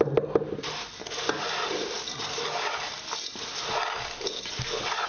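Wooden spatula stirring dry puffed rice, crushed noodles and chopped vegetables in a metal pot: a continuous crunchy rustle and scrape, with a few sharp knocks against the pot in the first second.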